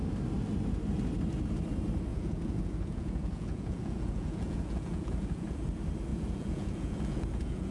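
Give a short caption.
Boeing 747 rolling out on the runway after touchdown, heard from inside the cabin.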